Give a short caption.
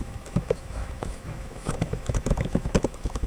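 Computer keyboard being typed on: faint, irregular key clicks.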